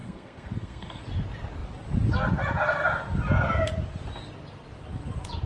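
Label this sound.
rooster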